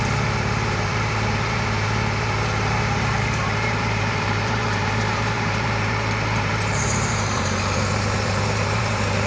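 Diesel engines of a Mahindra and a Sonalika tractor running together with a steady, low drone that holds constant throughout.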